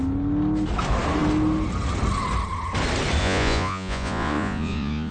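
Car engine revving with a rising pitch, then tyres squealing as the car swerves, and a crash about two and a half seconds in, lasting about a second.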